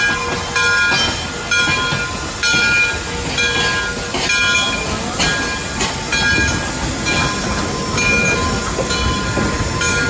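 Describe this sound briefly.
A vintage interurban rail car rolling past with a low rumble and wheel clicks.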